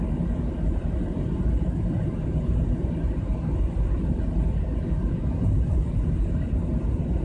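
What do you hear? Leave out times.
Car driving through a road tunnel, heard from inside the cabin: a steady low rumble of tyre and engine noise that holds even throughout.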